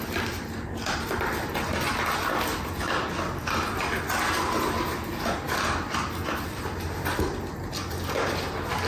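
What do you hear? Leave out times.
A dog nosing through a cardboard box for scattered kibble: irregular rustling and scraping of cardboard, with scattered clicks and crunches as it picks up and eats the food.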